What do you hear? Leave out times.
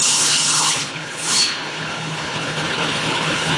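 Table saw ripping boards, the blade cutting through the wood over a steady motor hum.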